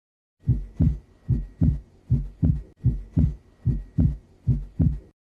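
Recorded heartbeat: six lub-dub pairs at about 75 beats a minute. In each pair the first heart sound (S1, closure of the mitral and tricuspid valves) is followed closely by the second (S2, closure of the aortic and pulmonic valves).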